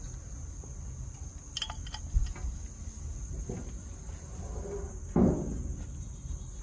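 Crickets chirring: a steady high trill throughout. A few sharp clicks sound just before two seconds in, and a single loud thump comes a little past five seconds in.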